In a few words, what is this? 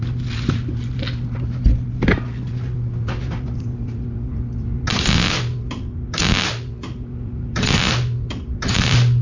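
MIG welder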